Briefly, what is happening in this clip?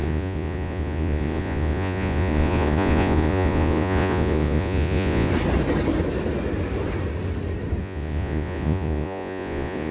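Freight train cars rolling past at close range: a steady rumble of steel wheels on rail with repeated clacks as the wheels cross rail joints.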